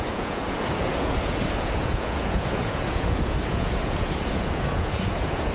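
Small waves breaking and washing up the sandy shore in a steady hiss, with wind buffeting the microphone in a low rumble.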